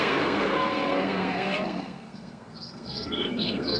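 The tail of a loud, noisy rumble with a wavering drone in it fades away over the first two seconds. Then birds chirp in short high calls.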